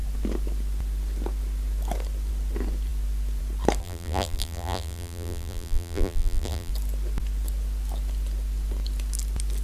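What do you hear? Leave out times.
Close-miked chewing of a thick edible-clay paste, with soft crunches and wet mouth clicks scattered through.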